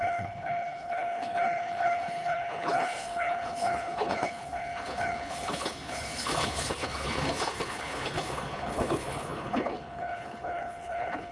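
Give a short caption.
A level-crossing warning bell ringing in a steady repeating pulse while a Tenryū Hamanako Railroad diesel railcar approaches and passes.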